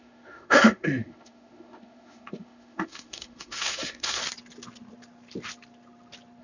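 A person coughs once, loudly, about half a second in, followed by scattered rustling and small clicks, over a steady low electrical hum.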